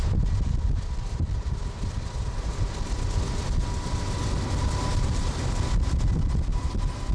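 Wind buffeting the microphone and steady road rumble from a car driving alongside a moving freight train, with a faint steady high whine.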